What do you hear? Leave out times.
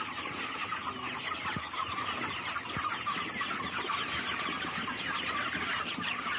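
A flock of month-old broiler chickens in a shed calling all together: a continuous dense chatter of many overlapping short cheeps and clucks.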